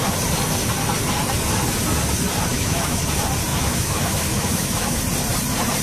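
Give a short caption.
Steady low machine-like rumble with an even hiss over it, as puris deep-fry in hot oil in a large iron kadai.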